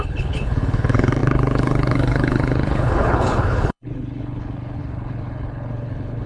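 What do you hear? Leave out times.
Royal Enfield motorcycle engine running steadily in traffic.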